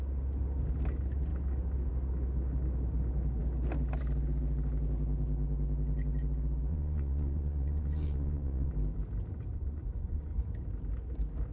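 Mazda MX-5's four-cylinder engine and road noise heard from inside the cabin while driving. The engine note holds steady for most of the time, then eases and turns rougher about three-quarters of the way in. A couple of light clicks or rattles come through.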